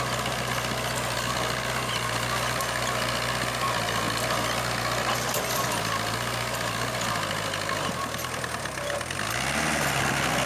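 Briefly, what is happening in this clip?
VST Mitsubishi 27 hp compact tractor's diesel engine running steadily.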